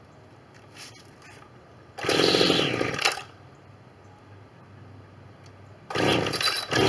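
Homelite curved-shaft string trimmer's two-stroke engine being pull-started from cold: it fires and runs for about a second before dying, then near the end catches again and keeps running.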